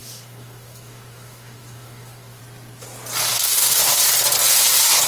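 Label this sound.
knitting machine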